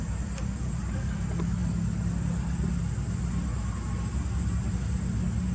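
Steady low outdoor rumble with a faint, thin, high steady whine above it and a couple of faint ticks.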